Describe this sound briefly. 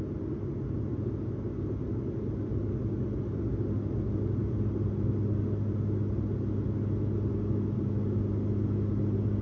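Cabin drone of a Bombardier Dash 8 Q400 turboprop in its climb, from its two Pratt & Whitney Canada PW150A engines and six-blade propellers: a steady low hum with a strong deep tone.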